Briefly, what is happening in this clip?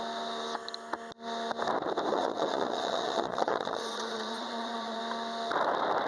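Speedboat under way.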